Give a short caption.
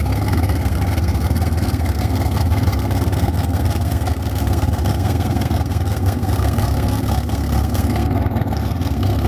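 Chevrolet Nova drag car's engine idling loud and close, steady and deep.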